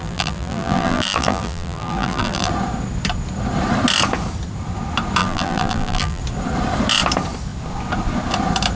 Rowing Machine With Hawk
From a session on the rowing machine outside with a Hawk in the backround.